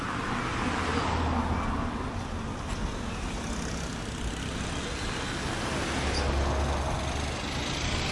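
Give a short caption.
Street traffic of cars and motorcycles driving past.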